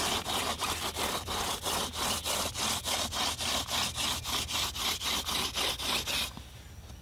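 Hand-drill fire kit: a wooden spindle spun back and forth between the palms, its tip grinding in a fresh divot in the fireboard to burn the hole in. A rhythmic rasping of about four to five strokes a second, which stops near the end.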